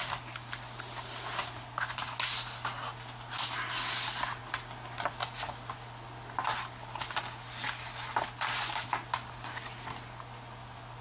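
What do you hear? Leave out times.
Paper pages and card tags of a handmade junk journal being handled and turned: scattered soft rustles, crinkles and light taps, over a faint steady low hum.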